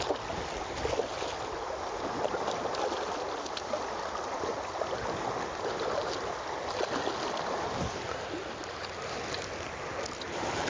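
River water flowing steadily past the bank, with small splashes at the surface where a hooked trout is being played.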